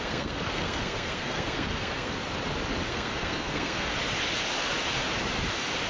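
Wind buffeting the microphone: a steady rushing noise with irregular rumbling gusts.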